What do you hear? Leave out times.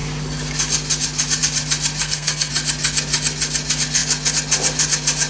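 A grey Scotch-Brite abrasive pad rubbed back and forth along an extruded aluminium edge strip, scouring out handling scuffs to give the metal a more uniform finish.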